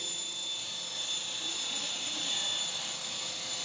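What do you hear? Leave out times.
Hydraulic scrap-metal baler running, its power unit giving a steady hum with a high whine.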